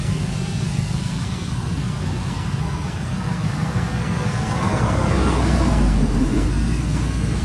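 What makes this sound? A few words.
rumble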